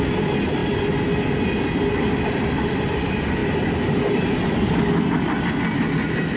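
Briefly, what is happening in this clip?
Empty coal hopper cars of a CSX freight train rolling past, steel wheels running steadily on the rail in a loud, even noise, with a thin steady tone riding on top.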